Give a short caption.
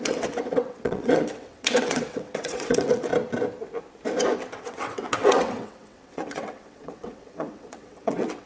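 Small scissors snipping along the edge of a clear polycarbonate RC car body shell, with the crackle and rustle of the thin plastic flexing as it is cut and handled.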